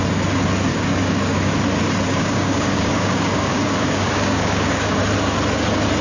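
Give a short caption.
Scania R580 heavy truck's V8 diesel engine running steadily under load as it hauls a heavily laden lowboy trailer, a low engine drone over tyre and road noise.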